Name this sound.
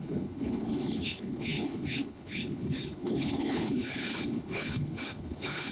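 safety razor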